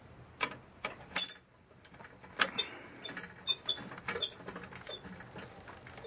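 Irregular sharp clicks and light metallic ticks as wire connectors are handled and pushed onto the terminals of a furnace control board, the loudest click about one and a half seconds in.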